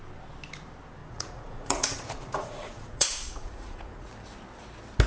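Close handling sounds: scattered clicks and rustling from a paper notebook being picked up and opened, then a sharp knock with a low thud about five seconds in.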